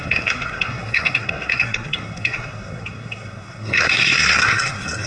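Inside a car: steady low engine and tyre noise with light ticks and rattles, then about four seconds in a louder, noisier rumble lasting about a second as the tyres run over a cattle grid.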